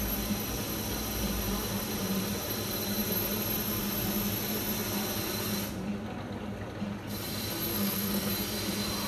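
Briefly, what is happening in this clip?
A machine running steadily: an even hiss with a low hum and a thin high whine.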